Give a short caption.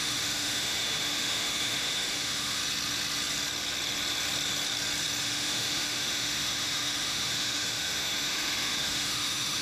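P-51 Mustang's V-12 piston engine running at a steady cruise setting, heard from inside the cockpit with propeller and slipstream noise, loud and even with no change in pitch.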